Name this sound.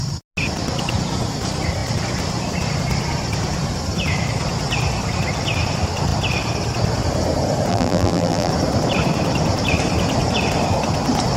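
ambience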